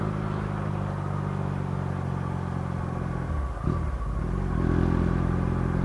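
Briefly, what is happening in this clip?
Motorcycle engine running steadily while riding along, heard from the rider's seat.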